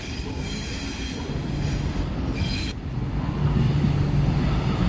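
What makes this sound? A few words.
electric train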